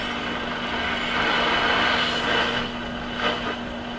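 Shortwave static hissing from a Philco 38-116 console radio's speaker, with a steady low hum, as the dial is tuned near WWV's 5 MHz signal, which is real faint. A few soft knocks come near the end.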